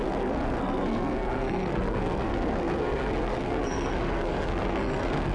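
Vintage R1–R9 subway cars of the Holiday train running through a tunnel, heard from inside the car: a loud, steady rumble of wheels on track.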